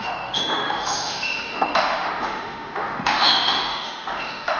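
Table-tennis ball being struck by bats and bouncing on the table: a handful of sharp, irregularly spaced clicks, some with a short high ping, echoing in a large hall.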